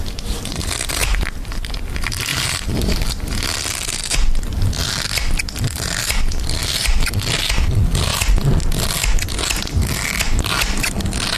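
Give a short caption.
Honeycomb-textured slime being pressed, peeled and cut with scissors, giving dense, irregular crackling and crunching.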